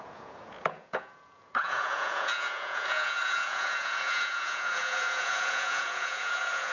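Ryobi circular saw starting about one and a half seconds in, after a couple of clicks, then running steadily with a high whine as it cuts into a thin wooden board.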